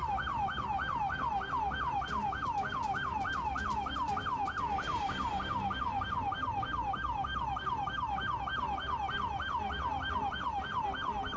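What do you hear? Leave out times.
Police siren changing modes.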